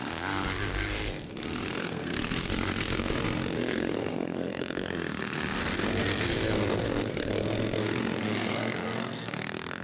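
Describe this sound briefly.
Vintage motocross motorcycle engines racing, revving up and down through the gears as bikes pass, swelling louder and fading again.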